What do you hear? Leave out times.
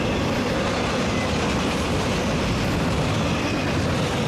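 Double-stack intermodal freight train's well cars rolling past at close range: a steady loud rumble and rattle of steel wheels on the rail, dipping briefly a few times as gaps between cars go by.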